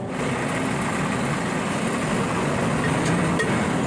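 A heavy engine running loudly and steadily, growing a little louder, then cutting off suddenly near the end.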